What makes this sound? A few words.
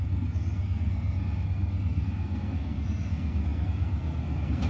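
train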